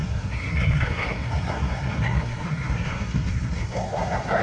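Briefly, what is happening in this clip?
Freight train of covered hopper cars rolling slowly past: a steady low rumble of wheels on rail.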